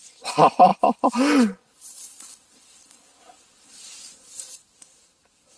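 A man's voice speaks briefly in the first two seconds. It is followed by faint, intermittent rustling and crackling of dry pine needles and fallen leaves on the forest floor as they are disturbed.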